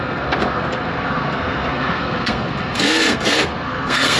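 Cordless drill driving out a screw from a scooter's plastic front panel: two short whirring bursts about three seconds in, then a longer run of about a second near the end. A steady hum of the scooter's engine running lies underneath.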